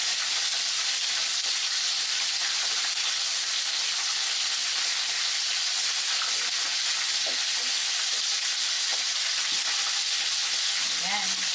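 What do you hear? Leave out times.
Marinated chicken pieces sizzling steadily in hot oil in a frying pan, with a few light clicks along the way.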